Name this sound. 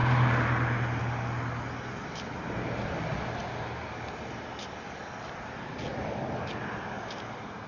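passing traffic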